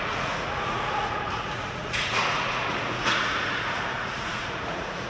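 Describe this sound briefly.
Ice hockey play on a rink: skate blades scraping and hissing on the ice, with sharp knocks of sticks and puck against the boards.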